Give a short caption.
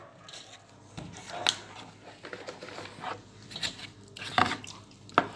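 Dry biscuits being snapped into pieces by hand, a string of sharp, irregular cracks, mixed with a spoon knocking and scraping in a metal pot of thick cocoa mixture.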